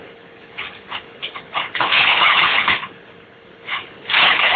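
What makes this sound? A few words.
newspaper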